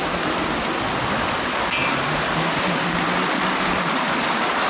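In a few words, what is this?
ambient noise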